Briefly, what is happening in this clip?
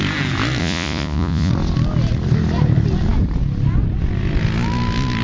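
Heavy wind buffeting the microphone.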